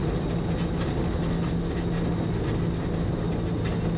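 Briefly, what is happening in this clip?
Electric rack-railway train on the 800 mm gauge Schynige Platte line running downhill.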